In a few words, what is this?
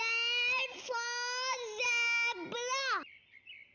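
voice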